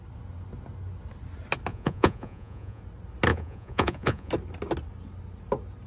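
Jeep Wrangler JL plastic dash trim clicking and knocking as it is handled and pried loose by hand, with a run of sharp, irregular clicks over a low steady hum.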